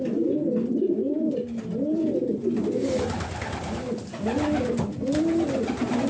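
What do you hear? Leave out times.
Several domestic pigeons cooing together, many overlapping rising-and-falling coos. A few short flurries of wing flapping break in as a pigeon flies up.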